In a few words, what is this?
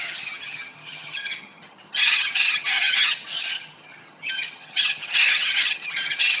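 parrot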